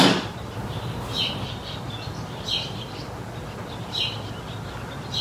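A short, sharp clank right at the start as the hanging hook is taken off the cast iron skillet. After it comes a short high chirp about every second and a half, typical of a bird calling.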